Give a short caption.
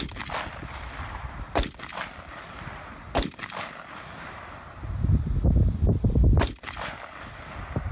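Colt 6920 AR-15 rifle in 5.56 firing single semi-automatic shots, about thirty sharp cracks.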